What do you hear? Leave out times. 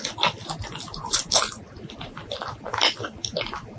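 Close-miked eating sounds of mini durian: wet mouth smacks and chewing of the soft flesh, with the thin rind peeled and pods pulled apart by hand.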